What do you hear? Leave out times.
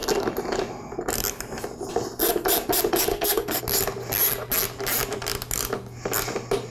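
Ratcheting screwdriver clicking in quick runs while driving the screws that fasten the plastic front pump cover of an oilless air compressor.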